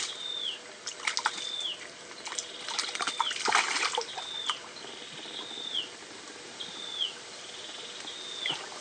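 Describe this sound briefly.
Shallow muddy stream water splashing and sloshing as hands grope through it.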